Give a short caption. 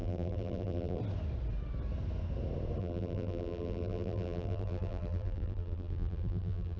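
Yamaha R1 inline-four motorcycle engine breathing through a Graves aftermarket exhaust, accelerating in several short pulls whose pitch climbs and breaks off between gear changes.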